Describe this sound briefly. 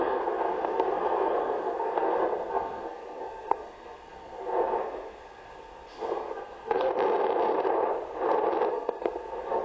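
Handheld fetal Doppler's loudspeaker giving a loud, steady static hiss, with scratchy crackles and sweeps as the probe is moved over the pregnant dog's gelled belly in search of the puppies' heartbeats.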